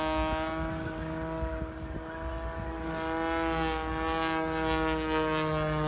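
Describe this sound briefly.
Single-engine propeller aerobatic plane in a dive, its engine and propeller making a strong, even droning hum.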